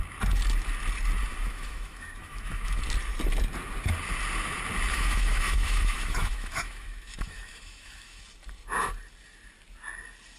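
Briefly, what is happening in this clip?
Downhill mountain bike ridden fast down a dirt trail, heard from a helmet camera: wind rushing over the microphone with tyre noise and frame and chain rattle, and sharp knocks from bumps and landings.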